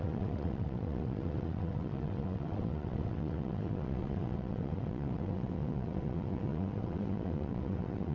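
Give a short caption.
Cabin noise of a Boeing 737-500 on final approach.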